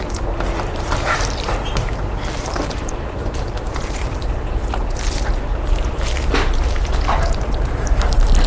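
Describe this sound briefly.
Dishes clinking as a meal begins.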